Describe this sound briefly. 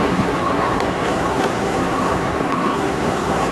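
Steady outdoor city street noise, like passing traffic, with a faint steady high tone that comes and goes and a few light clicks.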